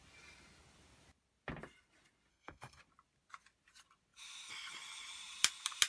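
A few light handling knocks as a hand-held gas torch is picked up, then its gas starts to hiss from the nozzle a little past four seconds in, followed near the end by a quick run of sharp igniter clicks as it is lit.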